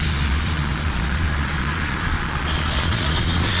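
Steady outdoor background noise: a low rumble with a faint hiss, from distant road traffic, rising slightly near the end.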